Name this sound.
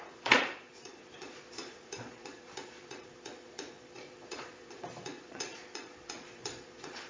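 workshop tool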